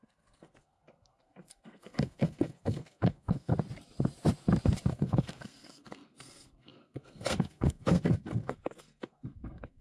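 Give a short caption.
A handheld power tool runs in two long, steady stretches on a wooden pallet, switched on and off abruptly. It is preceded by a run of quick knocks and clatters.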